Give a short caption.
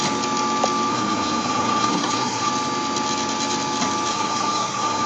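Open-frame FDM 3D printer printing: its stepper motors whine in two steady pitches over a fast, fine mechanical ticking as the print head and bed move.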